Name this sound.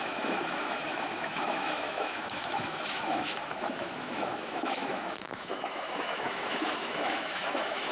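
moose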